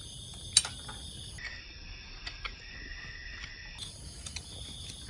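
Night insects, crickets, chirring in a steady high-pitched chorus, with a sharp tap about half a second in and a few light ticks.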